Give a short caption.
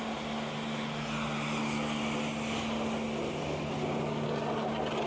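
Self-service car wash pump running with a steady mechanical hum, switched on by the tokens just fed into the coin machine.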